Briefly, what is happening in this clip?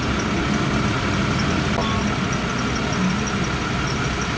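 Engines of parked emergency vehicles idling steadily.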